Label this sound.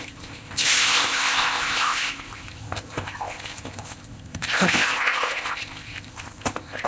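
water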